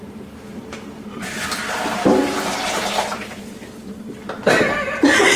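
Water running and splashing into a kitchen sink, with metal cookware knocking against it. It comes first in a short spell with one knock, then louder with more clatter from just under five seconds in.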